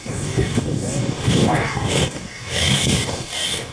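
Electric RC rock crawler's motor and gear drive whining in short bursts as it climbs over rocks, with a couple of brief voice fragments.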